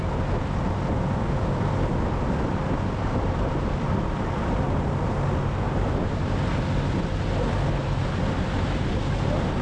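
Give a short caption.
Ferry's churning wake rushing loudly, with wind buffeting the microphone.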